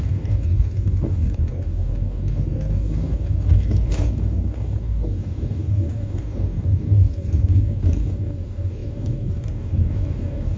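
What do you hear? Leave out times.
Steady low rumble of a car's engine and tyres heard inside the cabin while driving on a wet road, with a few scattered faint clicks.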